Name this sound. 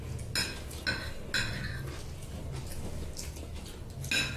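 cutlery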